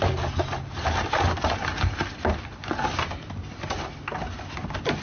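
The inside of a Hoover PurePower Enigma vacuum cleaner's bag door being wiped over by hand: quiet, irregular rubbing and scrubbing, with a sharp knock about two seconds in and another near the end.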